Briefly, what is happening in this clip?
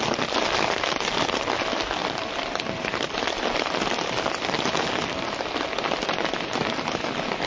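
Steady heavy rain from an approaching typhoon, an even hiss picked up by a smartphone's built-in microphone.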